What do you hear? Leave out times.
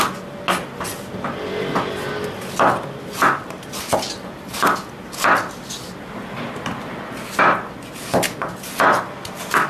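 Chef's knife slicing fresh radishes on a wooden cutting board: each cut ends in a sharp knock of the blade on the board.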